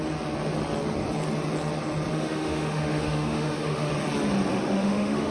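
Remote-controlled electric-drive lawn mower running while it cuts through tall grass: a steady motor hum over a rumble, with a second, slightly higher tone coming in about four seconds in.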